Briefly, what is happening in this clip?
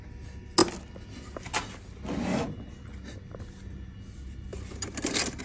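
Small steel knife parts clinking against each other as they are handled and put down.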